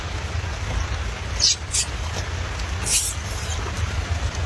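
Steady rain with a constant low rumble under it, and three short hissing noises about halfway through.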